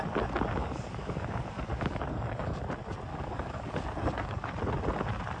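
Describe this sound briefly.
Wind buffeting the microphone on a moving open-sided golf cart, over the cart's running and road noise.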